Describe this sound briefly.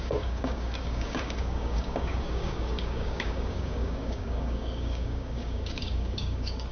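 Small metal clicks and scrapes of a screwdriver prying and working at a stuck carbon-brush holder inside a Bosch GSB 20-2 drill, over a low steady hum.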